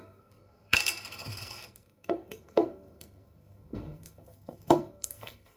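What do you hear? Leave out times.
Clear plastic potion container clicking and knocking against the tabletop as bead-filled slime is pushed into it: about nine sharp, irregular knocks.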